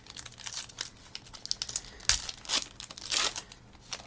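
A foil trading-card pack being torn open and crinkled by hand: a run of sharp crackles, with the loudest snap a little past halfway.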